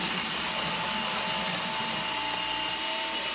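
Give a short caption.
Gtech AirRam 2 cordless upright vacuum cleaner running steadily as it is pushed across the floors, with an even motor whine.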